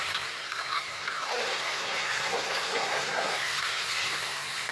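Chicken, tomatoes and whole green chillies sizzling steadily in hot ghee in an aluminium pot, stirred with a metal spatula.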